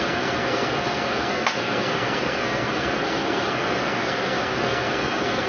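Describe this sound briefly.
South Bend 10L metal lathe running steadily.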